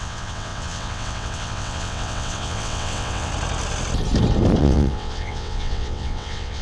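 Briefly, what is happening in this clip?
Farm machine engines at work in three cuts. First an Ursus tractor pulling a hay rake, a steady low drone that grows louder as it comes closer.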